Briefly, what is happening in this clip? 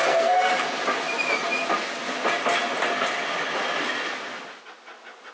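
Steam locomotive pulling away and passing.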